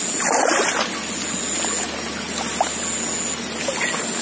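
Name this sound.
fish splashing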